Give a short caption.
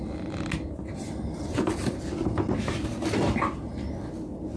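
Handling noises.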